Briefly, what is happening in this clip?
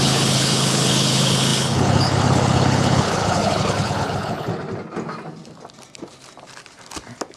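Sawmill running through a leveling cut in a knotty pine log on a freshly changed blade: a steady motor hum under the hiss of the blade in the wood.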